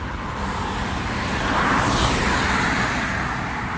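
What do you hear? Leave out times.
A vehicle passing by.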